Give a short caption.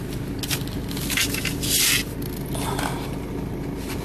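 Clear plastic salad packaging crinkling and crackling as the lid, cups and a plastic bag of tortilla strips are handled and opened.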